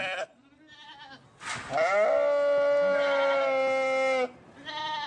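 Sheep bleating: a bleat trails off at the start, a few faint calls follow, then one long, steady bleat of about two and a half seconds, and a short bleat near the end.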